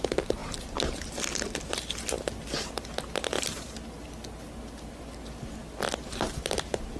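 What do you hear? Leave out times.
Hand crimping tool squeezed onto a speaker-cable connector.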